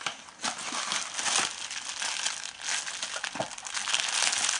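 Clear plastic bag around a toy figure crinkling and rustling as it is handled, a dense run of sharp crackles that grows louder and busier about a second in.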